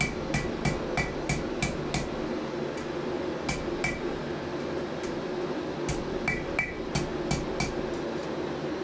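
Hand hammer striking a steel drawknife blank on an anvil, each blow with a short metallic ring. The blows come in three runs: about seven at roughly three a second, then two, then five.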